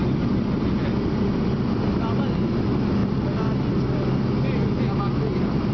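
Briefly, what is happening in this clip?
Small single-engine propeller plane's engine and propeller running steadily at high power through the takeoff roll and climb, a constant drone with a low hum, heard from outside the cabin under the wing.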